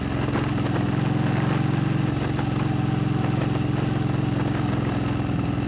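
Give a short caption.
A 2008 Suzuki V-Strom 650 motorcycle's V-twin engine running through a Delkevic aftermarket exhaust while riding a dirt track.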